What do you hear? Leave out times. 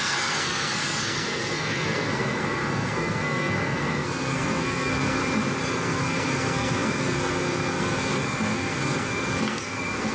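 Steady rushing noise of running machinery.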